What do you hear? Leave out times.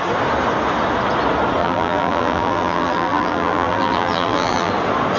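Hong Kong double-decker tram running along its street rails, over a steady wash of city traffic noise.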